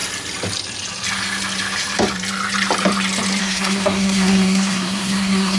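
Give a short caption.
Zuru Micro Boats toy speedboats running in a plastic water track, their propellers churning and splashing the water.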